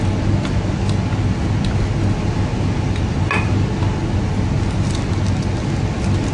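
Light clicks and taps of a small clear plastic drill container and paper being handled on a tabletop, with one sharper plastic clack about three and a half seconds in. A steady low hum runs underneath.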